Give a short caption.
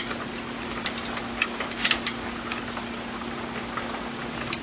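Light, irregular metal clicks and ticks of a small wrench working the steel gas cylinder plug (lock screw) at the muzzle end of an M1 Garand, over a low steady hum.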